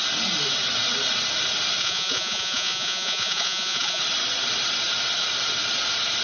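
Dental high-volume suction tip held at the teeth, drawing air with a constant hiss as it clears the plume from diode-laser gum recontouring.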